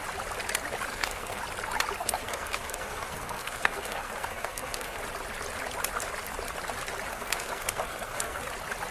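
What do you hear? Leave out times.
Steady running water like a small stream: an even rush of flow with many small splashes and drips scattered through it.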